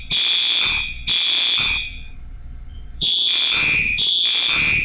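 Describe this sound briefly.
Fire alarm horns sounding the temporal-three evacuation pattern: three loud buzzing blasts.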